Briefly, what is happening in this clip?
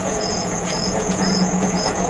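Crickets chirping.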